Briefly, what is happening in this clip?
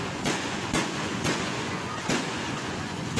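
Aerial fireworks going off.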